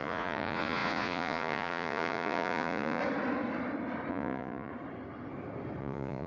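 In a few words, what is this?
jet aircraft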